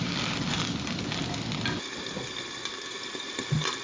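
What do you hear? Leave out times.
Kitchen cooking sounds: food sizzling in a frying pan, broken up by handling, stirring and rustling, with a few sharp clicks.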